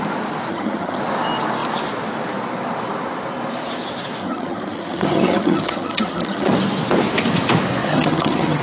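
Steady low background noise, then from about halfway a run of sharp clicks and knocks, the loudest about two-thirds in.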